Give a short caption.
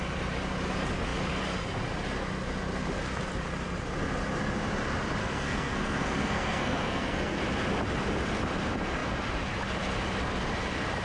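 ATV engine running while under way, its pitch shifting up and down a few times with the throttle, with wind rushing over the microphone.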